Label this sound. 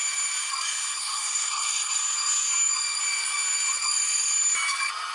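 band saw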